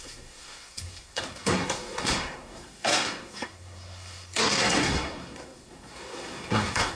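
Oven door opened and a lidded enamelled Dutch oven slid onto the oven rack, then the door shut: a string of separate metal clanks and knocks, the loudest about four seconds in and another near the end.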